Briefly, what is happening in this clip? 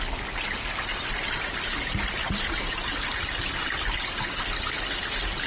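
Small stream trickling and babbling over stones.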